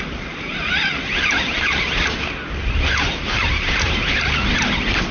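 Wind buffeting the microphone over water lapping at a concrete harbour breakwater, with a string of short, high-pitched squeaks several times a second.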